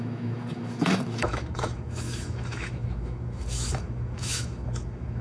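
Utility knife blade cutting through a card pattern on a cutting mat: a sharp click about half a second in, then several short scratchy swishes of blade and paper.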